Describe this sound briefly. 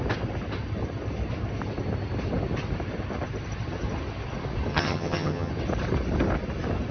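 A passenger train rolling in at low speed.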